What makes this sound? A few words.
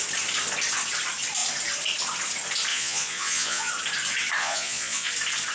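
shower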